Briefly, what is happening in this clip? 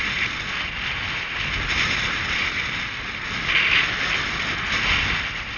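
Strong wind, about 25 knots, buffeting the kayak camera's microphone, over the steady hiss and slosh of choppy water around a sea kayak's hull, with a brief knock now and then.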